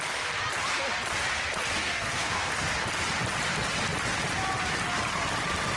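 Gym crowd clapping together in a steady rhythm, about two claps a second, over a loud crowd din.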